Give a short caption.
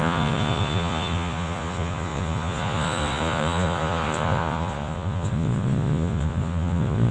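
Motor vehicle noise: a steady low engine hum under a rushing sound that swells and fades a few times.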